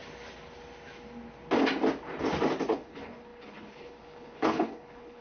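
Plastic toys knocked and clattered against a toddler's play table: a burst of knocks about one and a half seconds in, then one sharp knock near the end.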